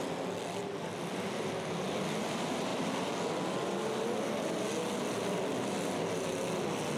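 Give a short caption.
Several demolition derby cars' engines revving hard, loud and continuous, their pitch rising and falling again and again.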